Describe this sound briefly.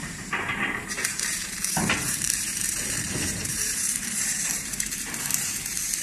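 Factory workshop background noise: a steady crackling hiss.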